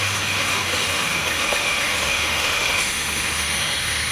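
Truck-mounted water well drilling rig drilling with a down-the-hole air hammer, cuttings blown out of the hole by compressed air. A loud, steady din of hammering and air over a low engine hum.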